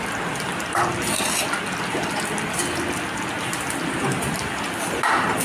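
A metal ladle stirring thick, soft khichdi in a metal kadai, a faint wet churning over a steady low hiss. The ladle knocks against the pan about half a second in, and again more sharply near the end.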